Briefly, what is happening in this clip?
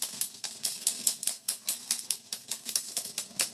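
Cylindrical marble dot-matrix display running: its single stepper motor hums while airsoft BB pellets click and rattle through the 3D-printed mechanism as they are lifted and set in place as pixels.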